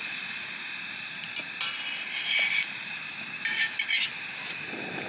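A flat metal spatula scrapes and taps on an iron tawa while a roti is turned and pressed. This comes in short clusters about one and a half and three and a half seconds in, over the steady hiss of a portable gas stove burner.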